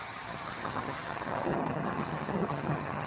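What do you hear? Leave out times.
Thunderstorm.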